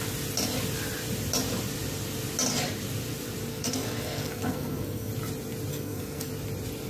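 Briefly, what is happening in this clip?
Grated potato shreds deep-frying in hot oil in an iron kadai, a steady sizzle, with a handful of sharp metal clinks as the wire skimmer knocks against the pan.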